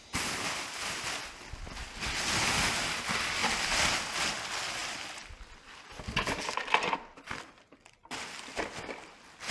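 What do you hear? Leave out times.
Bubble wrap and plastic packaging crinkling and rustling as wrapped parts are handled and shifted in a cardboard box, with a few dull knocks.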